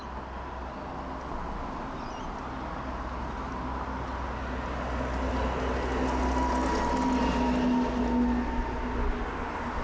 Sandridge, Port Melbourne VIC, Australia - Academy of Design, sounds outside
A recording taken outside of the Academy of Design--an institution concerned with developing visual communication skills that's surrounded by sound.
18 July 2013, ~10:00